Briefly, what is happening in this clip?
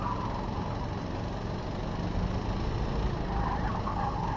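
Go-kart engine running hard at racing speed, its high whine rising and falling with the throttle through the corners.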